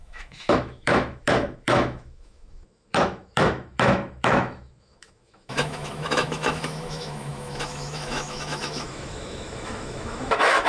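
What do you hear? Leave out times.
Traditional wooden frame saw cutting through a timber block by hand, in runs of quick back-and-forth strokes.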